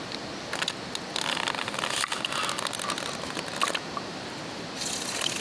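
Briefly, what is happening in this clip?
Kitchen knife chopping an onion on a cutting board.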